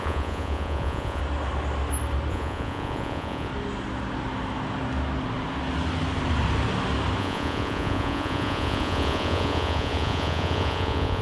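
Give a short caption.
City street traffic noise: a steady low engine rumble.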